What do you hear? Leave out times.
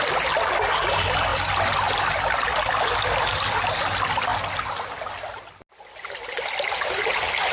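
Stream water flowing steadily, heard as an even rushing noise.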